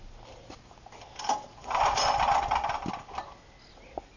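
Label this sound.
generator pull start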